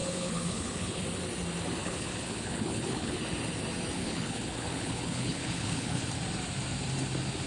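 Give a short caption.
N-scale model V 100 diesel locomotive running on track with its coaches: a steady low hum over hiss.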